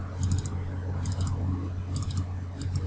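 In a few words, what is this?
computer mouse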